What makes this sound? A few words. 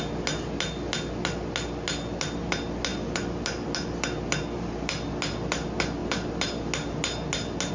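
hammer on anvil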